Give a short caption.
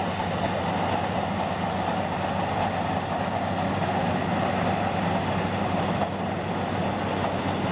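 Sumo Crown rice combine harvester running steadily as it cuts rice: a constant engine drone mixed with the noise of its cutting and threshing machinery.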